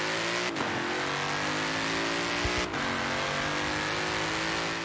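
Car engine accelerating hard through the gears: its pitch climbs, drops at an upshift a little over half a second in and again about three seconds in, climbs again, and fades out near the end.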